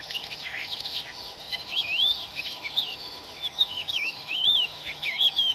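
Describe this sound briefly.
Crested lark singing.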